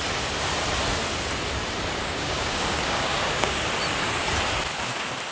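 Surf washing on the shore as a steady rushing noise, with wind rumbling on the microphone that eases off about four and a half seconds in.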